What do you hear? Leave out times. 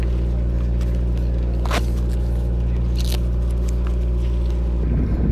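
Sportfishing boat's engine running steadily, a loud low hum.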